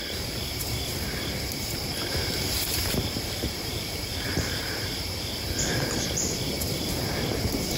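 Insects calling in pine woods, faint: a steady high buzz with a regular pulsing chirp over it, and a low rumble underneath.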